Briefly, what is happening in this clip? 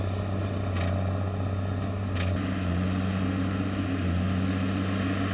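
Fendt 930 Vario TMS tractor's six-cylinder diesel engine running steadily under load, pulling a Claas Quadrant 5300 FC large square baler that is working behind it.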